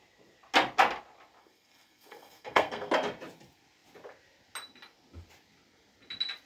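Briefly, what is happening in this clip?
Kitchenware being handled.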